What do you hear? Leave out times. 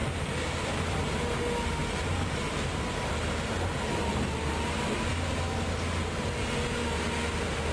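Volvo EC210B tracked excavator's diesel engine running under load as it digs and swings.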